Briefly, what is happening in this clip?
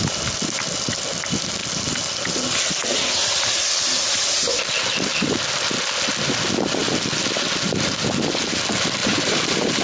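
Ginger and garlic being pounded in a stone mortar with a stone pestle.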